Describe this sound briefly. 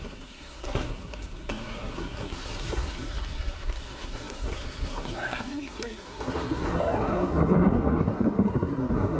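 Mountain bike ridden fast down a dirt trail covered in dry leaves, heard from a helmet or handlebar action camera: wind buffeting the microphone and tyres rumbling over the ground, with knocks from the bike over bumps.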